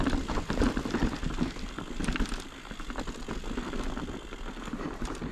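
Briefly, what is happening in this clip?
Ibis Ripmo full-suspension mountain bike riding fast down a rocky trail strewn with loose rocks, its tyres crunching and the bike rattling, with many short knocks and clicks over the chunk.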